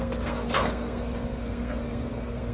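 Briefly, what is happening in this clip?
Sumitomo S265 hydraulic excavator's diesel engine running steadily as it digs wet mud from a ditch, with a few sharp clanks from the bucket and boom.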